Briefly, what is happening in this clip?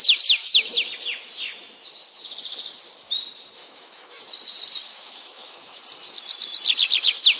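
Nature ambience of insects and birds calling.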